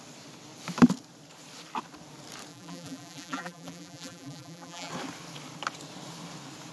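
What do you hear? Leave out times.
Giant honey bees buzzing around their comb, a steady hum all through.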